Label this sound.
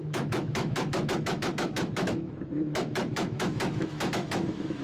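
car exhaust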